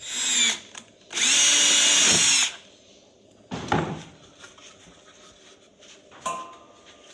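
Cordless drill running in two trigger pulls: a short burst of about half a second, then a steady run of about a second and a half. About three and a half seconds in there is a brief knock.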